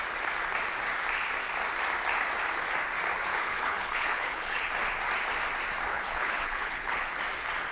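Audience applauding steadily, a dense clapping that keeps up throughout.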